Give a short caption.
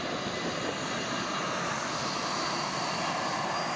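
Twin rear-engined jet airliner's turbofans running as it taxis past and turns to line up for takeoff.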